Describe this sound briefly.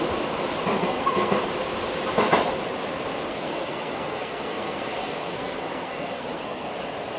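Electric multiple-unit train pulling away and accelerating past, its traction-motor whine rising steadily in pitch over rolling and wheel noise.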